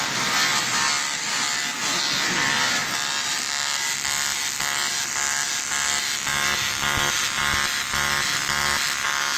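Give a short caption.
Automatic TIG welding arc running on an aluminum cylinder's circular end-cap seam: a steady electric buzz.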